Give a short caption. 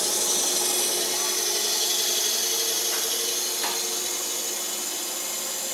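Paul O. Abbe ribbon blender's electric motor and gear reducer running: a steady hum under a loud hiss.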